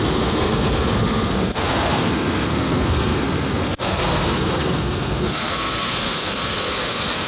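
Muddy floodwater from days of heavy rain rushing and cascading down a rocky channel in a steady roar of water. It breaks off briefly twice and turns a little brighter in tone past the middle.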